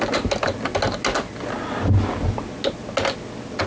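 Typing on a computer keyboard: scattered, irregular key clicks, with a low thump about halfway through.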